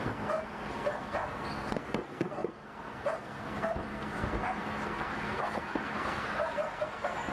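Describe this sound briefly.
Fireworks booming and crackling in a show, with a dog barking again and again over them.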